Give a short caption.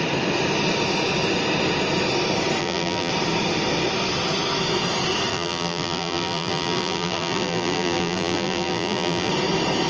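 Pink noise test track played through a Harley-Davidson touring motorcycle's speakers from its Soundstream HDHU14+ radio.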